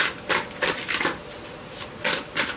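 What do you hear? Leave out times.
A deck of tarot cards being shuffled by hand.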